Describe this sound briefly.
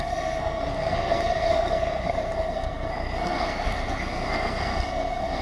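Steady rushing drone on a skier's point-of-view camera during a downhill run: wind and skis sliding on snow, with a constant whine throughout.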